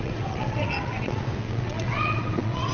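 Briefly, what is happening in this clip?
Indistinct chatter of voices at the tables around, over a steady low hum, with a couple of light clicks.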